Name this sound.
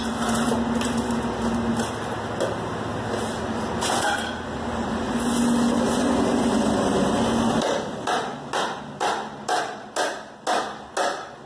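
hammer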